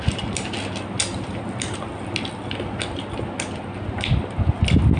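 Close-miked eating by hand: scattered sharp, wet clicks as fingers pick apart a fried pomfret and work the rice, then a run of louder low crunching thuds near the end.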